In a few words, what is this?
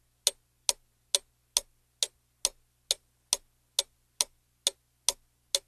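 clock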